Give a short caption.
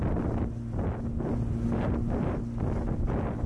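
Wind buffeting the microphone in irregular gusts over the steady low hum of a motor launch's engine running at cruising speed.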